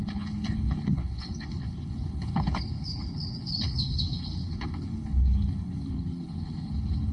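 A crawfish trap line is hauled hand over hand into a small boat, with a few sharp knocks and clicks over a low steady rumble. About three seconds in, a bird calls with a short run of high, falling chirps.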